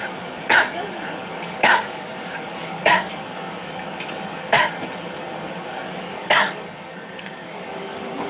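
A person coughing repeatedly: six sharp coughs, one to two seconds apart, over a steady low hum.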